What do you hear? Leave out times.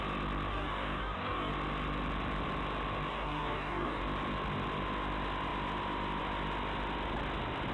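Loud steady hiss on a model airplane's onboard FPV recording.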